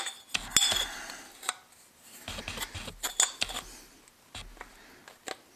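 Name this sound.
bandsaw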